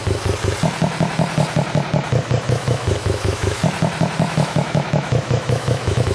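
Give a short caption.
YTPMV-style remix.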